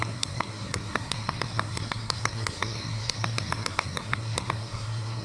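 Rapid sharp, high ticking calls from a small unseen animal, about four or five a second, stopping about four and a half seconds in, over a steady low hum.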